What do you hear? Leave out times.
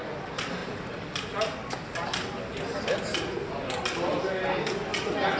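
Indistinct chatter of people in a large hall, with irregular sharp clicks and metallic clinks scattered throughout, typical of gear and steel training swords being handled between bouts.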